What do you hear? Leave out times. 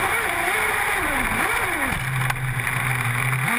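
Small combustion engine of a radio-controlled off-road car, heard from a camera mounted on the car, revving up and falling back over and over as it is driven on dirt.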